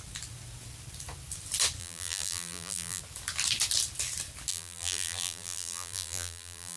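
Thin clear plastic wrapping crinkling and rustling faintly as a camera battery is unwrapped by hand, with scattered small crackles and one sharper crackle about one and a half seconds in.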